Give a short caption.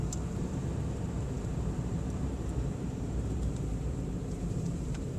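Car running steadily on the road, heard from inside the cabin: a constant low rumble of engine and tyres.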